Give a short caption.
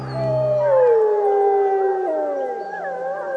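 A pack of wolves howling together: several long, overlapping howls, most sliding down in pitch.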